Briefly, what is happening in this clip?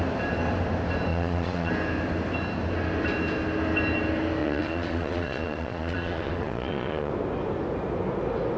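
SunRail commuter train's MP32PH-Q diesel locomotive and bi-level cars passing and pulling away.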